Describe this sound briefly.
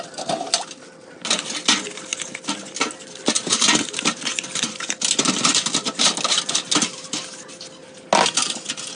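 Bristle brush scrubbing an aluminium impact wrench housing in a steel tray of cleaning liquid: irregular scratchy brushing and small splashes, with a few sharp knocks of the metal part against the tray.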